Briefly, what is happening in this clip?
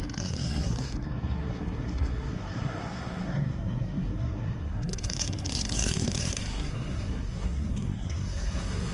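Wind buffeting the microphone on a fishing boat at sea: a constant low rumble.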